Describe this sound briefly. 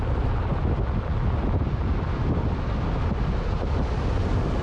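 Rushing river water with wind buffeting the microphone.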